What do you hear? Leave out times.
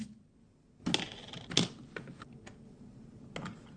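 Small Lego electric motor and gear drivetrain, fitted with a locking differential, whirring as the car's wheels spin on soap-wet glass.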